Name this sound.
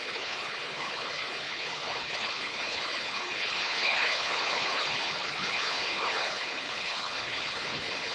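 jet engine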